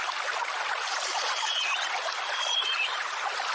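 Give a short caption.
Flowing water rushing steadily, with a bird giving a short high phrase a few times over it.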